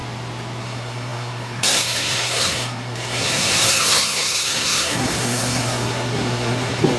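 Drill boring pocket holes in a pine board through a pocket-hole jig, starting about one and a half seconds in and running for about three seconds with a brief break, the motor's pitch wavering up and down under load.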